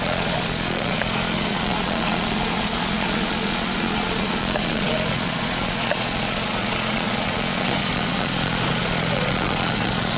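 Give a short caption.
Dorn 19-inch UV coater and its sheet feeder running: a steady mechanical hum, with a few low steady tones over an even wash of motor and blower noise.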